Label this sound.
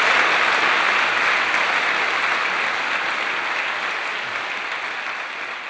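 applause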